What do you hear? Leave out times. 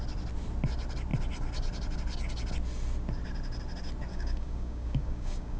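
A bare stylus nib scratching across an iPad screen covered with a paper-texture film, in short repeated strokes, with small sharp taps as the pen touches down.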